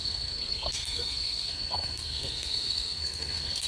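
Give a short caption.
Insects calling in a steady high-pitched chorus.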